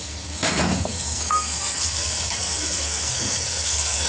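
Pounded ginger and garlic sizzling as it drops into hot oil with fried onions in an aluminium kadhai, the hiss rising sharply just after the start and staying steady while a steel ladle stirs it. A sharp metal knock on the pan comes about half a second in.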